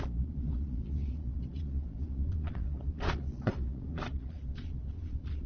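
Soft, fluffy cloud slime squeezed and pressed flat by hand, giving irregular sticky clicks and crackles, the loudest about two and a half seconds in.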